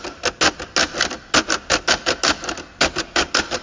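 Rapid, irregular sharp clicks or taps, several a second.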